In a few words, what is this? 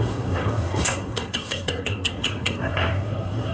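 tongue clicks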